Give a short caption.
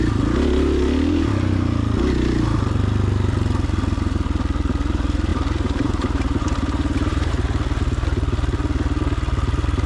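KTM 500 XCF-W dirt bike's single-cylinder four-stroke engine running as it is ridden, throttle opening and closing.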